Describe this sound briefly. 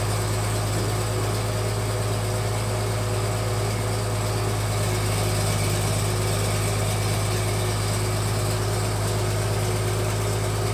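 Fish-feed pellet machine running steadily under load as its die extrudes strands of pellets, with an even, unchanging low hum.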